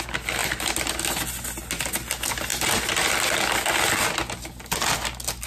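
Paper and plastic packaging rustling and crinkling as a paper gift bag is opened and the plastic packet inside is handled: a rapid, uneven run of crackles and clicks, busiest in the middle.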